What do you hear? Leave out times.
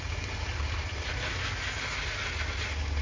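Chicken cooking in a pan under a glass lid.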